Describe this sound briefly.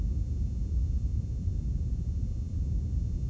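Steady low rumble with a faint hiss and no other sound: the background noise of a blank stretch of videotape.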